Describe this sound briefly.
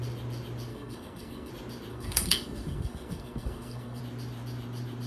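Hampton Bay Landmark III Plus ceiling fan running with a steady low motor hum.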